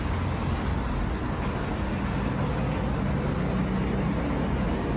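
Steady city street noise: a constant rumble of passing traffic.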